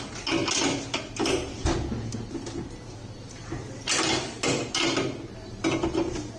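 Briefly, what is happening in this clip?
Metal clinks and knocks of a double-ended ring spanner on a bolt of a steel swivel-arm TV wall bracket as the bolt is tightened. The clinks come in short clusters.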